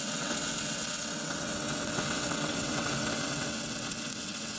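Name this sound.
arc welder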